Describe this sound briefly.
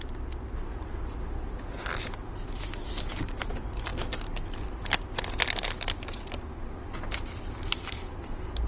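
Small clicks, taps and crinkling from hands handling a Sony ZV-1 compact camera at its open battery and memory-card compartment.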